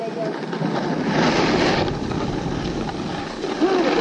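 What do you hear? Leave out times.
A snowboard sliding and scraping over groomed snow, with wind buffeting the action camera's microphone.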